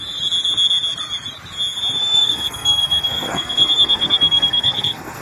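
Lifeguard's pea whistle blown in long, shrill, trilling blasts, with a short break about one and a half seconds in, stopping near the end; a warning to bathers in rough surf.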